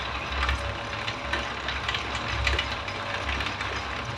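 Electric-motor-driven bamboo strip-slicing machine running, its belt, pulley and rollers turning with a low uneven throb, a faint steady whine and scattered clicks as bamboo strips are fed through and sliced thin.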